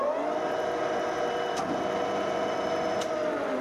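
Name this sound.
lathe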